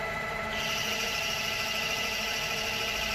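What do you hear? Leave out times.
CNC lathe turning a brass pin in a G71 roughing cycle: the spindle runs with a steady hum while the tool cuts with a high, hissing cutting noise.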